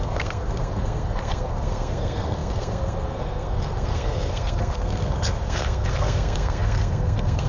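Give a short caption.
Footsteps through dry leaf litter and sticks on a forest floor, with scattered sharp crunches and snaps, over a steady low rumble on the microphone.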